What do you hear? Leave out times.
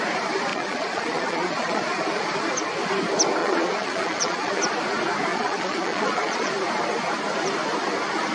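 Steady outdoor background noise, an even rush with no rise or fall.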